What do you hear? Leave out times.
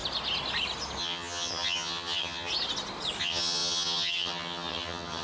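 Small finches, redpolls and siskins, twittering at a seed feeder: many short high chirps with patches of rapid chattering calls.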